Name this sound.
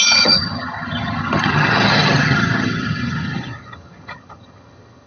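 metal tool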